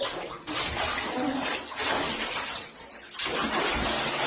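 Tap water running and splashing over a cat being washed in a basin, easing off briefly about three seconds in before running on.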